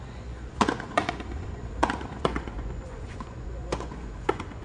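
Frontenis rally: the rubber ball cracking sharply off the rackets and the front wall in turn, about seven hits, often in quick pairs, ringing briefly in the walled court.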